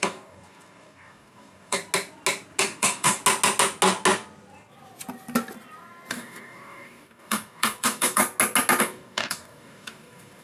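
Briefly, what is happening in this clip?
Small hammer driving small nails into a plywood case's wooden reinforcing strip. A few taps.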